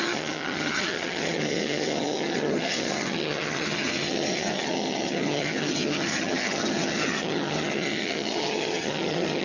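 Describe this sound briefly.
Several modified four-stroke 125cc underbone motorcycles racing on a dirt track, their engines revving up and down over one another.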